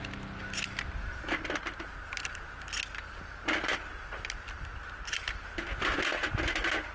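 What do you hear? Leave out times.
Sharp metallic clicks as 12-gauge shells are pushed one by one into the magazine of a Panzer Arms M4 semi-automatic shotgun.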